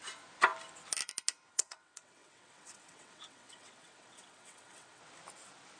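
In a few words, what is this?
brake pad clip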